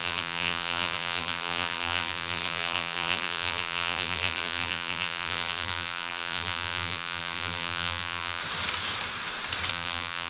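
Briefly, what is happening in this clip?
HO scale model trains running over KATO Unitrack and a truss bridge: a rapid, continuous clicking of small metal wheels over the rail joints with a low rumble underneath.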